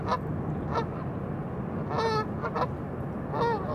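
Canada geese honking: about six short honks, with one longer, drawn-out call a little past the middle, over a steady low rumble.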